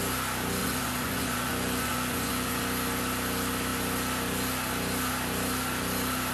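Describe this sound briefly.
Predator 4000 portable generator's 212 cc engine running steadily, freshly started, with a chugging 'choo-choo' beat in it.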